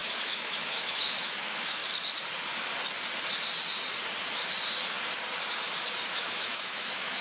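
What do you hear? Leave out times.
HO scale model freight trains rolling along the track: a steady rush of many small wheels running on the rails, with a high squeal that comes and goes.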